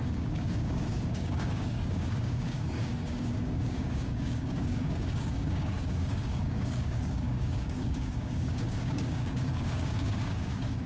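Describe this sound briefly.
Steady rumble of an East German-built EL2 electric locomotive and its coal wagons rolling along the track, heard from inside the cab.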